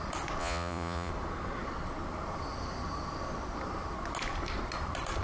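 Scattered clicks of a computer keyboard and mouse: two near the start, then a quick run of several near the end, over a faint steady low hum.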